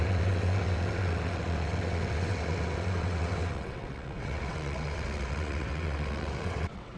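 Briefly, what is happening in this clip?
Heavy diesel engine of earthmoving machinery running steadily with a deep drone.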